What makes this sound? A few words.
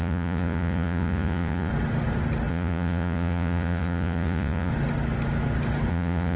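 car engine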